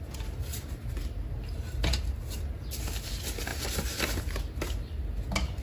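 Paper dollar bills rustling in short, irregular crinkles as they are pulled from a plastic accordion cash sorter and laid out by hand.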